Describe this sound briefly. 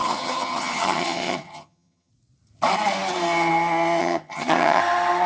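Immersion hand blender puréeing boiled chickpeas in a plastic jug.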